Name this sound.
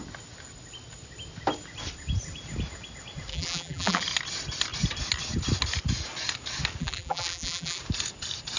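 aerosol spray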